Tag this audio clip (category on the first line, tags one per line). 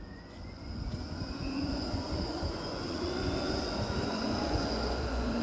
Sound effects > Vehicles
vehicle
tramway
tram
outside